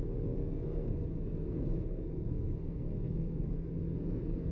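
Car engine and road noise heard from inside the cabin, running steadily at speed with a constant low engine tone.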